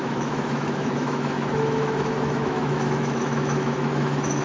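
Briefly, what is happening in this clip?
Marley cooling-tower fan gearbox running on a belt-driven test stand, giving a steady mechanical hum and drone.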